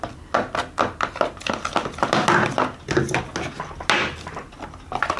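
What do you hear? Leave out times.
Glue and shaving foam being stirred into fluffy slime with a stick in a container.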